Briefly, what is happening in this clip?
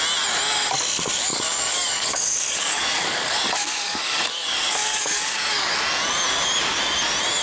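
Small electric motor and gears of a 1/24 micro crawler RC car whining as it crawls through deep snow, the pitch rising and falling with the throttle.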